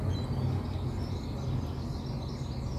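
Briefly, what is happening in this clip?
Outdoor background: a steady low hum with a few faint bird chirps now and then.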